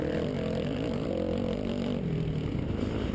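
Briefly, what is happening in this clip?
Off-road dirt bike engine running hard, its pitch rising and falling again and again as the rider throttles up, shifts and backs off along the trail, heard from a helmet-mounted camera.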